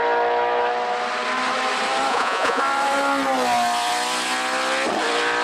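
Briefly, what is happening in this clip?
Hill-climb race car engines accelerating hard up the course.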